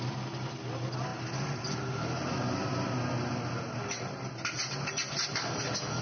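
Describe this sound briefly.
Toyota forklift engine running steadily as its clamp holds steel bitumen drums up at a truck bed.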